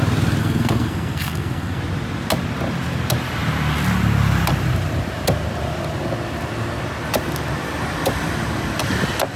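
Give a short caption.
Large knife hacking and shaving green coconuts: irregular sharp chops and knocks into the husk, over a steady rumble of street traffic.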